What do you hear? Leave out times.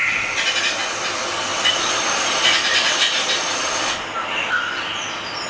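Superb lyrebird singing in display.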